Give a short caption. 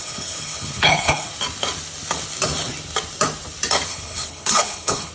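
Sweet corn and chopped vegetables sizzling in butter in a kadai.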